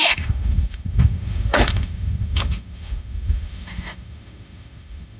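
Cordless drill running as it bores a pilot hole into a wooden board, stopping suddenly less than half a second in. Then a few clicks and knocks as the drill and a screw are handled, the loudest a sharp click about one and a half seconds in.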